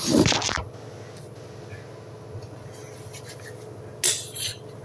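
Rustling and knocks of a phone camera being handled on a kitchen counter, then quiet with a faint low hum; about four seconds in, a brief rub of hands together.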